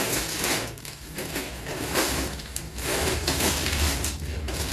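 Plastic packaging crinkling and rustling as it is handled, with scattered sharp crackles.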